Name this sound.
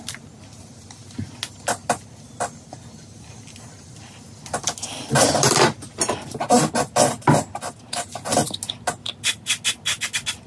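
handling noise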